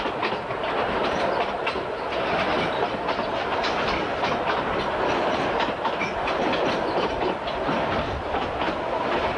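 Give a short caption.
Narrow-gauge railway carriage running at speed on jointed track: a steady rumble of wheels on rail with repeated clickety-clack over the rail joints.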